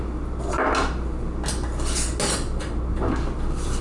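Metal screw bands being twisted onto glass mason jars over flat canning lids, fingertip tight: a few light, separate clinks and scrapes of metal on glass.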